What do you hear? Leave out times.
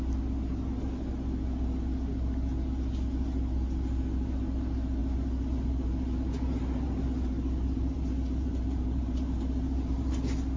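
Mercedes-Benz O405 city bus heard from inside the cabin while driving: a steady low engine and road drone, with a few brief rattling clicks from the interior.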